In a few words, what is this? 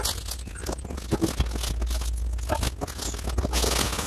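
rustling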